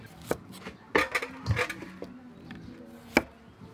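A cleaver chopping green vegetable stalks on a round wooden chopping block: a handful of separate knocks of the blade into the wood at irregular intervals, the sharpest about three and a half seconds in.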